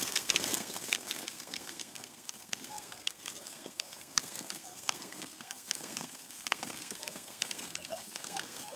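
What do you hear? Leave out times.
Indistinct chatter of a group on snowshoes, over a dense crackle and crunch of steps and poles in snow.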